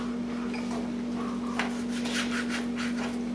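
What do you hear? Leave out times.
Kitchen knife slicing raw pork leg into large chunks on a plastic cutting board: soft, irregular cutting and scraping strokes. A steady low hum runs underneath.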